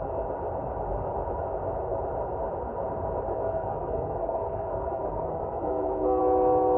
In-Route, Texas Eagle, TX, USA - Texas Eagle Amtrak, Contact Mics on Window
Recorded with a pair of JrF contact mics and a Marantz PMD661.